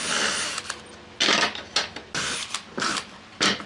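Cordless drill running in two short bursts as it bores into thin wooden strips, with two sharp wooden clacks between them as strips knock against the workbench.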